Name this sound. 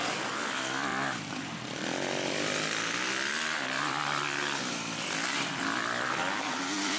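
dirt bike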